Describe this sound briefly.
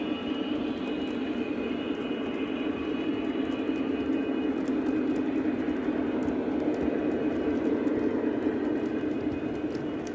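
Lionel Legacy O gauge model diesel locomotives running a freight train: the onboard diesel engine sound from their speakers hums steadily over the rumble of wheels on three-rail track.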